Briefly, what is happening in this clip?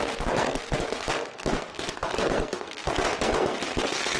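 Fireworks going off in a dense, rapid run of sharp bangs and crackling.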